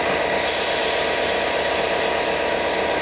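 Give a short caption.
GBRf Class 69 diesel locomotive 69008 powering up as it pulls away slowly.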